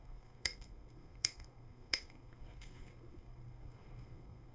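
Small flush side cutters snipping through the very thin leads of cheap resistors to cut them off their paper tape strip. There are three sharp snips in the first two and a half seconds, then fainter clicks of handling, over a low steady hum.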